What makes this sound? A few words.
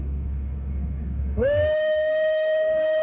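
bugle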